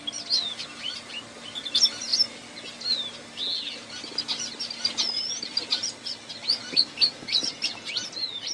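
A mixed flock of aviary finches and canaries chirping and calling continuously, many short, quick, high notes overlapping one another. A faint low steady hum lies underneath and stops about seven seconds in.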